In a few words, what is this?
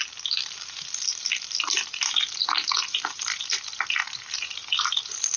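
frying pan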